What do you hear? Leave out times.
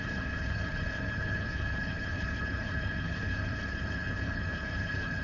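Steady helicopter engine and rotor drone: a low rough rumble under a constant high whine, unchanging throughout.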